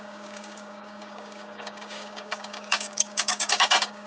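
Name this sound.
cordless drill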